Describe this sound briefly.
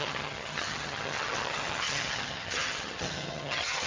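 Ice hockey play on the rink: skates scraping and carving the ice and sticks on the puck in repeated sharp hisses.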